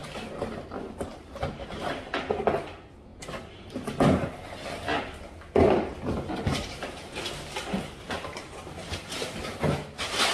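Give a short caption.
A cardboard shipping box being opened by hand: taped seams worked loose, flaps pulled open and the box knocked about on the countertop, giving irregular sharp knocks and rustles.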